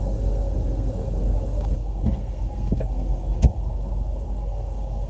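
Steady low rumble of blizzard wind heard from inside a car, with one sharp knock about three and a half seconds in.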